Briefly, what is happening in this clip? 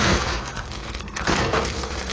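Plastic packaging crinkling and rustling as a grey plastic mailer bag and clear plastic wrapping are handled and pulled open. It comes as a series of loud rustles.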